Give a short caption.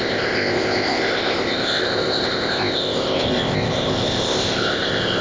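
Handheld Trade Flame gas torch running with its jet flame on a laptop, a steady hissing roar.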